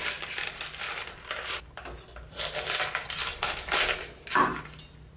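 A kitchen knife crunching through the crisp root end of a head of bomdong (Korean spring cabbage) on a wooden cutting board. The leaves rustle and crackle as they are handled and pulled apart. There is a light knock at the very start, and the sharpest, loudest cut comes about four and a half seconds in.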